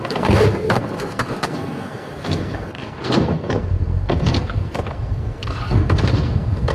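Skateboards on concrete: wheels rolling, with repeated sharp clacks of boards popping, landing and hitting the ground, the loudest about three-quarters of half a second in.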